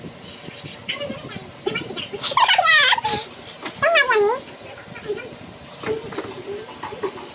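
A girl's nervous high-pitched squeals, two of them about two and a half and four seconds in, the first the loudest and sliding down in pitch. They come from fear as her gloved hand reaches in after a betta fish.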